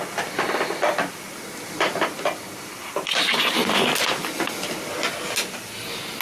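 Model railway train of tank wagons running along the track, with irregular light clicks and ticks from the wheels over rail joints and a busier patch of clatter about midway.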